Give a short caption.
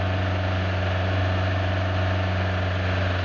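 Diesel engine of a side-loader (swing-lift) truck running steadily, driving the hydraulics while the lift arms lower a 20 ft shipping container.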